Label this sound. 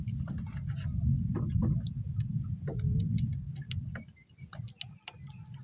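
wind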